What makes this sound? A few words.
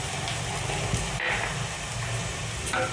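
frying garlic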